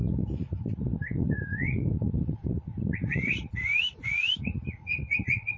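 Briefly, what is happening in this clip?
A pet parrot whistling: a string of short whistles that each glide upward.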